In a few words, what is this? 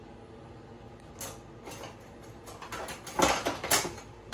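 kitchen utensils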